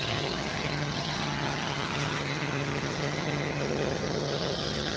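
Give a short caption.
Several dirt-bike engines revving hard as the motorcycles race off down the track, their pitch rising and falling.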